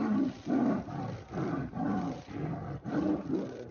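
Tiger roaring: a rapid run of about eight short, loud calls, roughly two a second.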